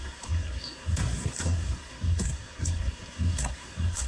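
Computer keyboard being typed on: faint, separate keystroke clicks, each with a soft low thud, coming irregularly at about two a second.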